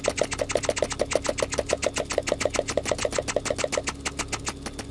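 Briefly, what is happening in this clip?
A small machine running: rapid, evenly spaced clicking over a steady hum.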